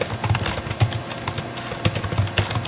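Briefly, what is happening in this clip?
Typing on a computer keyboard: a quick, irregular run of faint keystroke clicks.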